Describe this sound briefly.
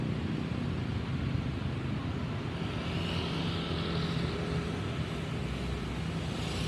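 Distant rumble of a departing Airbus A320-216's CFM56 jet engines, slowly fading as the airliner climbs away, over a steady wash of road traffic noise.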